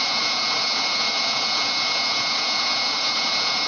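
Electric stand mixer running steadily at high speed, whipping cream with pumpkin, maple syrup and cinnamon into a pavlova filling: a steady high motor whine over a rushing whir.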